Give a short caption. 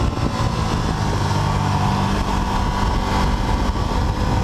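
Ducati 848's 849 cc L-twin engine at full track pace, heard from a camera on the bike: the revs drop sharply a few times under braking and climb again through the gears.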